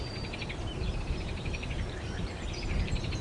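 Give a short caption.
Small songbirds singing and chirping, many short trills and high notes overlapping, over a low rumble that swells and fades.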